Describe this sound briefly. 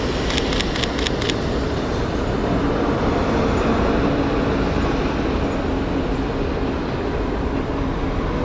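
City street traffic with a heavy vehicle running.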